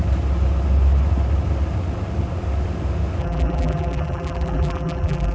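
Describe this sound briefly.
Regional passenger train pulling slowly out of the station, heard from inside the carriage: a steady low rumble with a faint steady hum over it and a few light ticks.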